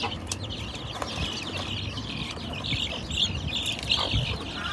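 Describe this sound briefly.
Chickens clucking.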